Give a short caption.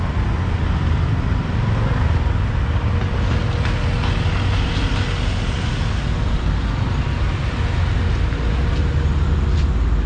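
Steady street traffic noise.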